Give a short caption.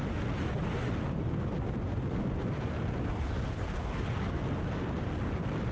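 Steady wind rush over the camera microphone of a Kawasaki Ninja 400 motorcycle riding at road speed, an unbroken noise heaviest in the low end.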